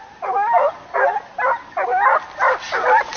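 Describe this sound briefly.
Boar-hunting dogs barking with high, yelping barks.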